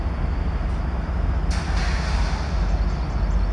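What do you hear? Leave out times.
Freight train hauled by GE Dash 8 locomotives, their 16-cylinder 7FDL-16 diesel engines running with a steady low rumble under the noise of the train.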